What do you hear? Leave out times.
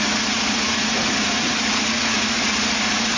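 Sawmill machinery running with a steady, engine-like hum.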